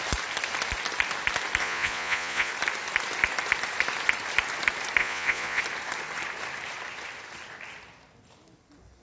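Audience applauding, with one person close by clapping at about three claps a second; the applause dies away near the end.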